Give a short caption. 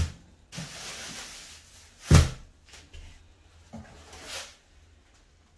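Plastic packaging wrap rustling in several spells as flat-pack furniture parts are unwrapped and handled, with about five sharp knocks of wooden parts being set down.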